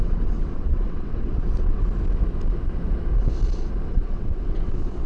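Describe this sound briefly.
Car driving along a road, heard from inside the cabin: a loud, steady low rumble of engine and tyres.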